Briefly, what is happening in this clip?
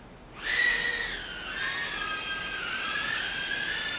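Furibee F36 micro quadcopter's tiny motors and propellers whining in flight, the high pitch wavering up and down as the throttle changes.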